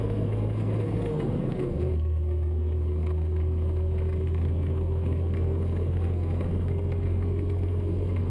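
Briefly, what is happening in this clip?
Diesel truck engine heard from inside the cab, pulling away and working up through the gears.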